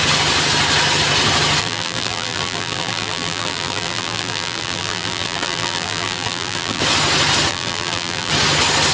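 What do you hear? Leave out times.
Sawmill's engine running steadily at a constant speed, driving the saw with no change in pitch.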